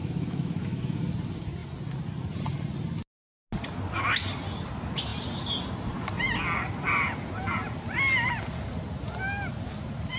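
Long-tailed macaques screaming in the trees: a run of short, arched, squealing calls, some sweeping sharply upward, starting after a brief cut about a third of the way in. Before the cut there is only steady forest background with a high, even hiss.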